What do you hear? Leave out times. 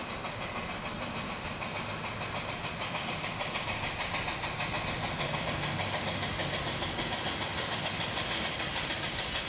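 Steam locomotive Robert Dollar No. 3, a 2-6-2 tank engine, working toward the listener: rapid exhaust chuffing with steam hiss, growing steadily louder as it approaches.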